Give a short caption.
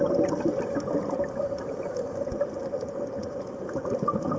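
Underwater ambience picked up by a diving camera.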